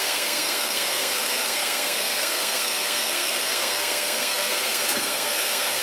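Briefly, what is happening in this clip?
Modified Harbor Freight dry blast cabinet in use with compressed air: a loud, steady rushing hiss of air and blasting media.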